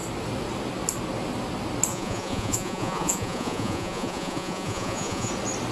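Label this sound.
computer mouse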